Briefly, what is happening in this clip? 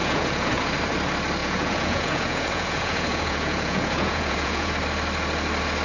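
Garbage truck's diesel engine running.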